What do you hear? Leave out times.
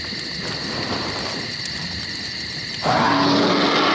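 Steady cricket chirring.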